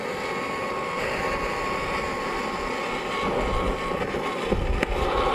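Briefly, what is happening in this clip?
Hose-fed oxy-fuel gas torch burning with a steady hiss and a thin, steady whistle.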